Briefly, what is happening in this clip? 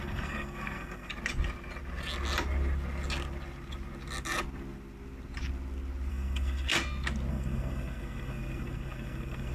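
Reel-to-reel tape recorder running with a steady low motor hum that swells at times, while its piano-key buttons and knobs are worked.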